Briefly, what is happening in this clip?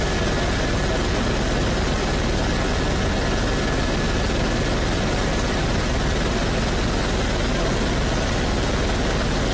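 Helicopter in flight heard from inside the cabin: a loud, unchanging drone of the engine and rotor.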